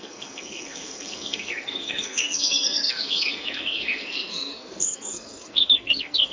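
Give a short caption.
Birds chirping and trilling in quick, busy phrases, with stretches of a steady high insect-like buzz.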